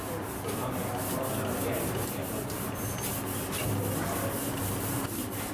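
Hands rubbing and pressing a ball of dough across a stainless-steel table dusted with coarse flour, a continuous gritty scuffing, over a steady low hum.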